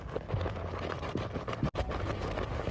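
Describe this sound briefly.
A wooden stick stirring thick porridge in an aluminium pot.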